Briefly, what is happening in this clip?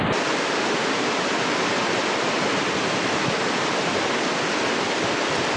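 Steady outdoor hiss of riverside ambience, with no distinct events.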